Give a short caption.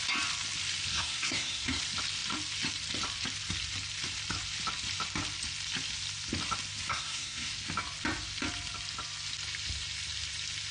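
Sliced onions sizzling in hot oil in a large aluminium pot, a steady frying hiss.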